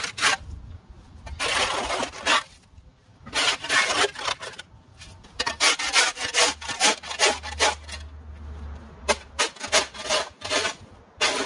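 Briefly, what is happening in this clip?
Repeated scraping or sweeping strokes of a hand tool over a hard surface, in runs of quick short strokes broken by longer scrapes.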